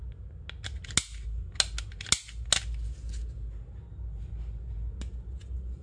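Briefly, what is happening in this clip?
Plastic clicks and clacks of a cheap toy pistol being handled and worked.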